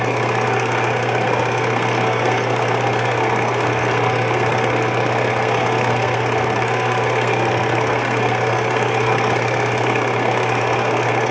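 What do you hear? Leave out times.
Super 8 film projector running steadily: a constant mechanical hum and whir with no change in pitch or level.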